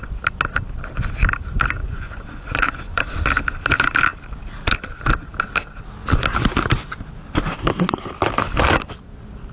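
Irregular scrapes, rubs and knocks of close handling noise: a cargo strap and plastic wrap brushing near the microphone. It goes quieter in the last second or so.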